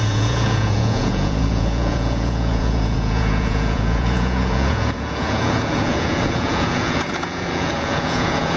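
Off-road 4x4's engine heard from inside the vehicle, rising in pitch as it pulls away and dropping off about four and a half seconds in. After that comes a rougher rumble of the vehicle rolling over a rutted dirt track.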